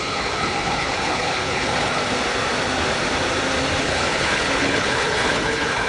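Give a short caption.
Stadler FLIRT electric multiple unit running past through the station: wheel-on-rail noise with the steady whine of its electric drive, growing louder as it draws level.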